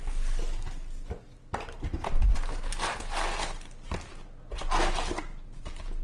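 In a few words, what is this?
card pack wrapper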